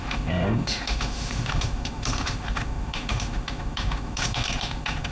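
Computer keyboard typing: a quick, irregular run of key clicks that lasts throughout.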